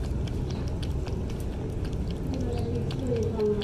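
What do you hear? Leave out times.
A cat lapping milk from a steel plate: a run of small wet clicks from its tongue.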